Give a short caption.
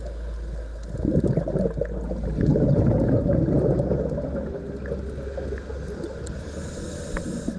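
A scuba diver breathing through a regulator, heard underwater.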